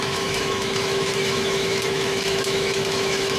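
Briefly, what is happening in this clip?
Coffee beans popping in the first crack inside a small drum roaster: scattered sharp cracks, 'like popcorn'.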